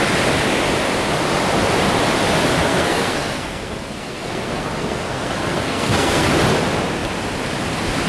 Wyspa Sobieszewska, Gdańsk, Poland - sea waves
Fale morskie, Sea waves
Warsztaty Ucho w Wodzie, Wyspa Skarbów Gak, Noc Muzeów 2015
16 May 2015, 22:00